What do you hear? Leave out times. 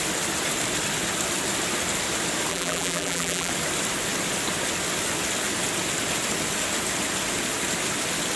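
Waterfall: a steady, unchanging rush of falling water.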